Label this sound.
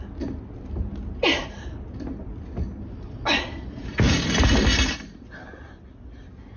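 barbell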